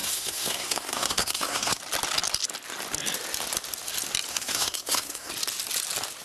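Bare twigs and branches scraping and rustling against clothing and the camera, with boots crunching in snow, while pushing on foot through a dense winter thicket: a continuous scratchy crackle.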